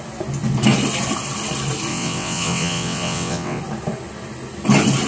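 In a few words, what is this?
water tap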